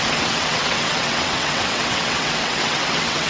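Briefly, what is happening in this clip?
Small aircraft in flight: a steady engine hum under a constant rush of air noise, unchanging throughout.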